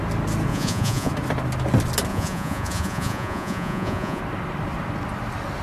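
A steady low hum, with faint crackling as the white backing strips are peeled off the Velcro adhesive, and a sharp click with a quick falling squeak about one and a half seconds in.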